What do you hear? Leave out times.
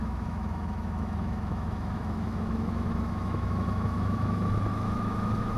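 Kawasaki Ninja 250's parallel-twin engine running steadily under way, over even road and wind noise.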